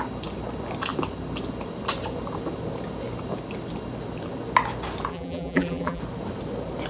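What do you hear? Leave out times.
A person slurping and chewing instant ramen noodles eaten with a fork.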